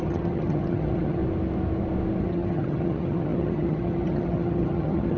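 Steady background hum with a faint constant tone, unchanging throughout, with no distinct events.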